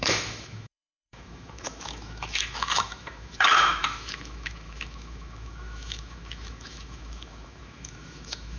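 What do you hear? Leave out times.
Orange slime squeezed and pressed by hand out of a small plastic tub, making sticky crackling squelches in two spells, with a single sharp click from the tub early on.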